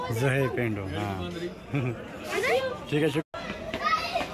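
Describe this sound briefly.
Children's voices talking and calling out over each other.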